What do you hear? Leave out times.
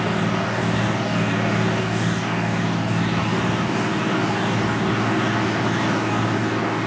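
Cummins 220 diesel engine of a four-axle truck-mounted Lima Model 65-T shovel running steadily at low revs as the rig creeps along.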